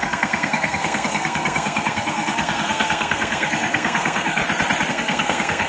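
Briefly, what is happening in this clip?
High-pressure spray pump running steadily with a rapid, even pulsing beat while it drives insecticide spray up into coconut palms.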